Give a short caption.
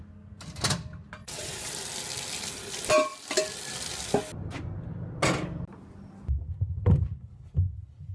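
A string of household kitchen sounds: sharp knocks and heavy thumps, with two stretches of steady rushing noise, the later one a kitchen tap running into a bowl in a stainless sink. Short silent gaps fall between the pieces.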